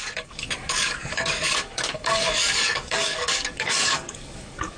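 Metal spoon stirring broth in a stainless steel stovetop pressure cooker pot, scraping and clinking against the sides in an irregular run that dies down about four seconds in.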